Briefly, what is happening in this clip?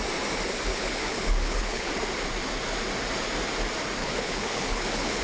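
Waterfall of about 10 m dropping into a plunge pool: a steady rush of falling water that does not change.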